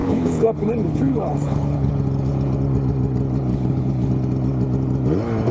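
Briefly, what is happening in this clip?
Snowmobile engine revved in short repeated bursts as the rider works the sled free where it is stuck in deep snow.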